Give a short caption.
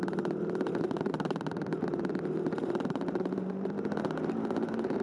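Motorcycle engine running under way through a series of bends, its note stepping up and down as the speed changes, over steady wind noise.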